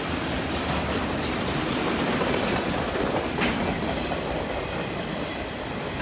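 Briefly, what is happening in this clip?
Freight cars of a long CN freight train rolling past at track speed: a steady rumble of steel wheels on rail that swells and fades as the cars go by, with clicks over rail joints and a few brief high-pitched wheel squeals.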